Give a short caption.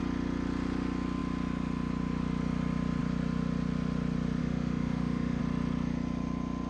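Dayton portable generator's engine running steadily at a constant speed, burning off the last of the old gasoline in its nearly empty tank.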